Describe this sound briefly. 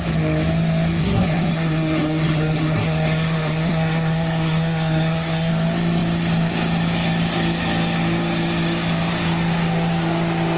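Turbocharged diesel pickups pulling a sled. For most of the run one engine is held at steady high revs.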